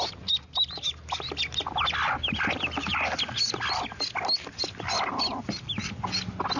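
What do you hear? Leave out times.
Hatchlings peeping: short, high peeps repeated rapidly and evenly.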